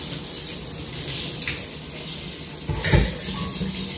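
Kitchen tap running steadily as a pot is filled with water for the Instant Pot, with a dull knock about three seconds in.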